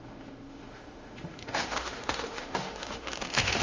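Dense crackling and rustling of something being handled off-stage, starting about halfway through.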